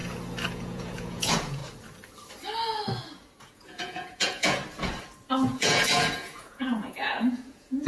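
A microwave oven running with a steady hum, which stops just under one and a half seconds in. It is followed by a series of kitchen clatters and knocks, loudest about five and a half seconds in, like dishes and a door being handled.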